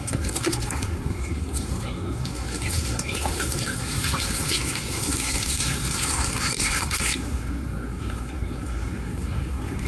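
Shallow water trickling and dripping in a muddy trench, with one sharp click about half a second in.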